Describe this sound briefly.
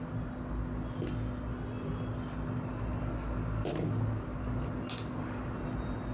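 A steady background hum with a few small sounds of craft materials being handled on a table: a faint tap.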